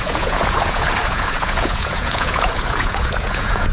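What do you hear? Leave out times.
Water sloshing and dry cattails rustling and crackling, as of someone wading through a flooded marsh.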